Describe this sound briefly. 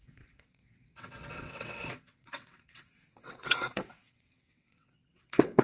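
A steel trowel scraping and clicking as cement mortar is spread on the back of a wall tile.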